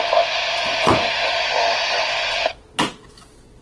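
Icom IC-A20 airband radio's speaker hissing with AM static and faint garbled sound on an open channel, cut off abruptly about two-thirds of the way through as the squelch closes. A single knock follows as the plastic battery case is handled.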